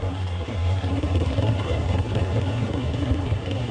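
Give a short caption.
Super stock 4x4 pulling truck's engine running flat out while dragging a weight-transfer sled. Its pitch climbs through the pull.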